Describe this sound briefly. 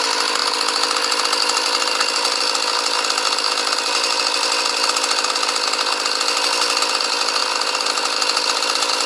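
Two-stroke chainsaw idling steadily, not yet cutting.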